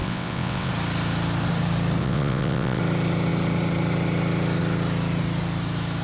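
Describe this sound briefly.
Shinsho SJE-1616SA soundproofed engine-driven pressure washer running steadily while its lance sprays a hissing high-pressure water jet onto pavement.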